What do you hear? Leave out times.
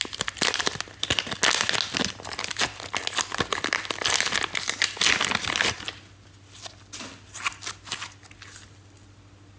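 Plastic crinkling, rustling and tearing in irregular bursts as a zip-lock bag of blue slime is handled and opened and the slime squeezed out, with short quiet pauses between bursts.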